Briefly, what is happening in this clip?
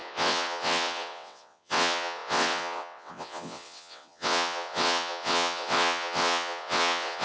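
Glock 43X 9mm pistol fired in fast strings of shots, mostly in quick pairs.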